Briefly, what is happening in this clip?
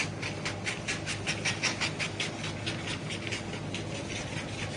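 Scissors snipping through pattern paper along a curved line.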